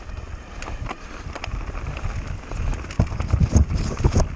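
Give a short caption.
Mountain bike riding fast down a rough trail: tyre rumble and rattling knocks from the bike, with wind on the microphone.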